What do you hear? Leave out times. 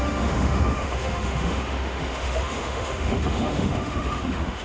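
Bulldozer's diesel engine running under load.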